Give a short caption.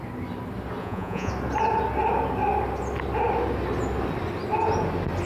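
A dog barking, short barks in irregular groups.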